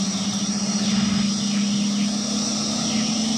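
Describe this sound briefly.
Blue Angels F/A-18 jet engines running on the ground during engine start-up, a steady high whine over a low drone that rises in pitch several times as the engines spool up.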